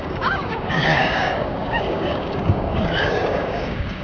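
Sea water sloshing and splashing around a camera held at the surface beside a catamaran's hull, with a few short gasping voice sounds from swimmers.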